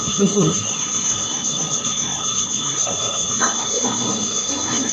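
A cricket chirping in a fast, steady run of even pulses.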